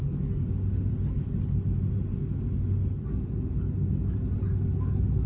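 Steady low rumble inside an Airbus A330-300's cabin as the airliner taxis, the engines and rolling gear giving an even drone with a strong low hum.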